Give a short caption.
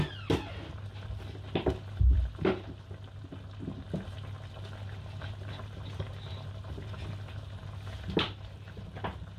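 Spatula stirring meat in a large aluminium pot, knocking and scraping against the metal many times at uneven intervals, over the steady sizzle of the meat cooking in the hot pot.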